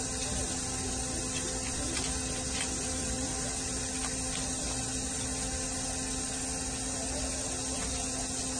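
A handful of light, sharp clicks as multimeter test leads are handled over the circuit board, over steady hiss and a faint steady hum.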